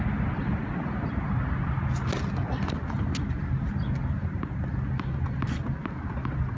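A tennis ball bounced over and over on a hard court, sharp pops about every half second, with one louder crack about a third of the way in.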